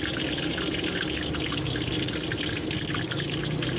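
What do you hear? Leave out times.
Tofu pieces deep-frying in a pot of hot oil in a wire basket, a steady sizzle full of fine crackling.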